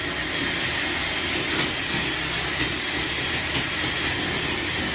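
Steady background rumble and hiss, like traffic or running machinery, with a few faint clicks near the middle; it cuts off suddenly near the end.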